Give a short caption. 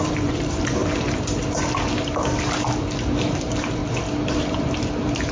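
Wet squelches and small slaps of raw chicken pieces being massaged with marinade by gloved hands in a stainless steel bowl, as short irregular sounds over a faint steady hum.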